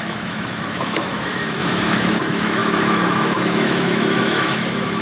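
Plastic snack packet crackling as a long-tailed macaque bites and pulls at it: three sharp crackles about a second apart over a steady low background hum.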